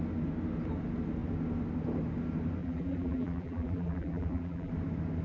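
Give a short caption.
JR Kyushu 813 series electric train running on the line: a steady rumble of wheels on rail with a low, constant hum.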